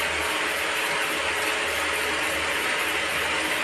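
Steady hiss with a faint low hum and no distinct events: room tone.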